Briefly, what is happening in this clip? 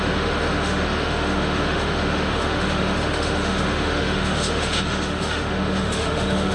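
Diesel engine running steadily at idle.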